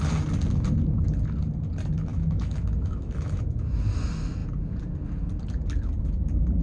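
Chips being chewed close to the microphone, heard as irregular crisp clicks and crackles, with a brief rustling noise about four seconds in, over a low steady rumble.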